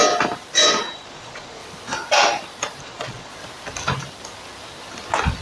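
Computer keyboard keys clicking as a password is typed: a few separate, irregular keystrokes, the loudest one near the end.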